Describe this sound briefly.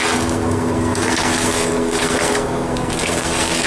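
3 HP Elgi air compressor running with a steady hum.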